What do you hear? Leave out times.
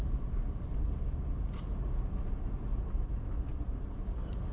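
Steady low rumble of a vehicle on the move.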